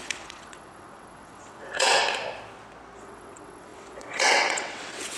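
Two sharp, hissing strikes about two and a half seconds apart, each fading away over about half a second, from hand work on the steel fitting of a speaker stand.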